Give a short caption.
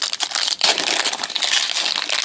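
Foil wrapper of a hockey card pack being crinkled and torn by hand as the cards are pulled out. A few light clicks.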